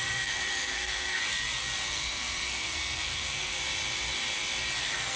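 Electric dog grooming clippers running with a faint, steady buzz while trimming the hair at the base of a poodle puppy's tail.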